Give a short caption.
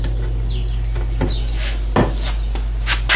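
A few short clicks and clinks as small metal engine parts, a valve and the grinding-paste tin, are handled on the bench.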